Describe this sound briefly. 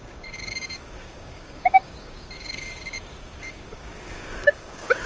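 Metal detector beeping on and off in short steady tones as the coil is swept over a buried metal target. A few short chirps are heard.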